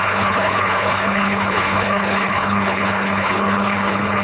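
Electric blender running steadily, its motor giving a constant hum as it grinds a thick mixture of green leaves, coconut and water into a smooth liquid.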